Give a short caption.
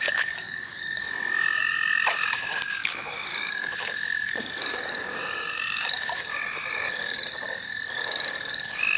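Spring frog chorus of American toads and western chorus frogs.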